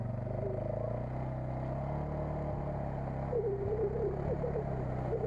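Suzuki KingQuad ATV's single-cylinder engine running under load as the quad sits bogged in mud and water, its pitch rising slightly about half a second in. A wavering higher tone joins over the last two seconds.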